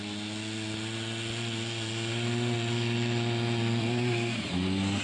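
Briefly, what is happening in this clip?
The small engine of an Arctic Cat Kitty Cat children's snowmobile runs steadily while towing a sled.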